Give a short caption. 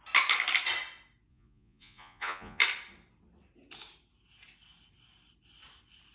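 Wooden and plastic toy pieces clacking and knocking together in scattered, irregular taps as a ring-stacking toy is handled, some knocks with a short ringing.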